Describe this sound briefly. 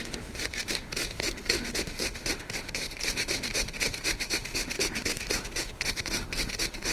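Knife blade scraping a sheet of dry birch bark in quick, repeated strokes, raising shavings for fire tinder.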